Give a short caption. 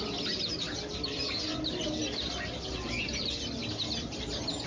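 A busy chatter of many short, high chirps from small caged finches, with wings fluttering in the cage.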